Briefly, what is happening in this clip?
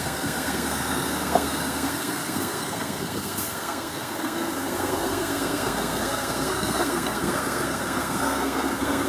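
Heavy semi-trailer dump truck's diesel engine running steadily as it drives slowly over rough dirt ground. A few short, sharp sounds cut in over the engine.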